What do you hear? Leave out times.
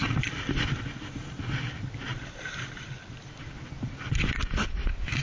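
Handling noise: grass, leaves and clothing rustling and scraping against a body-worn camera as someone pushes through bankside vegetation.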